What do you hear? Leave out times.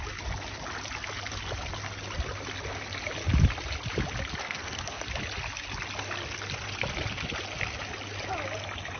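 Water splashing and trickling from a tiered bronze garden fountain, a steady wash of water noise.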